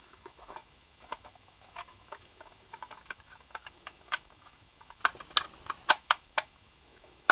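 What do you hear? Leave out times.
Light plastic clicks and taps from an HO scale plastic boxcar body being handled and pushed down onto its floor and underframe.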